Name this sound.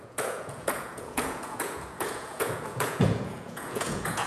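table tennis ball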